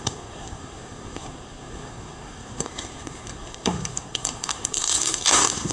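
A trading-card pack wrapper being torn open and crinkled by hand, after a few light clicks of cards being handled. The crinkling starts about four and a half seconds in and is loudest near the end.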